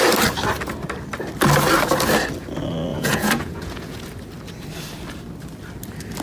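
A few rustles and knocks right at the microphone, the loudest a sharp knock a little under one and a half seconds in, with a shorter one about three seconds in.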